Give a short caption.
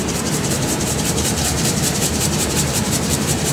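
Dried parsley flakes being sprinkled by hand into a glass measuring cup.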